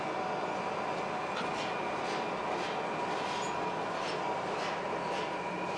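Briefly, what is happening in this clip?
Metal lathe running steadily with a high whine while a home-made roller presses against a spinning 2 mm sheet-steel disc, spin-forming it over a mandrel.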